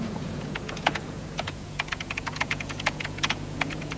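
Typing on a computer keyboard: a quick, irregular run of key clicks, several a second, starting just under a second in.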